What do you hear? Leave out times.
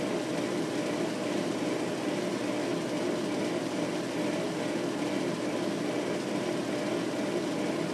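Laser engraver running while it etches: a steady mechanical whir as its head sweeps back and forth across the bed.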